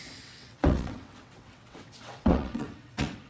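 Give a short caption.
Large inflatable exercise ball batted back and forth and bouncing on the floor.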